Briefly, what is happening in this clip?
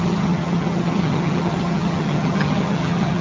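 Steady low hum of parked fire trucks with their engines running, over constant street noise.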